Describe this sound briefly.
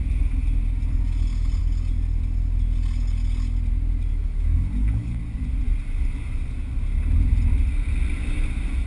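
Small car's engine heard from inside the cabin while driving.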